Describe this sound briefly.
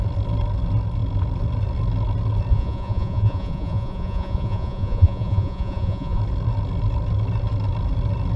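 Steady low rumble of wind and road noise on a GoPro Hero4 Silver mounted on a road bike climbing.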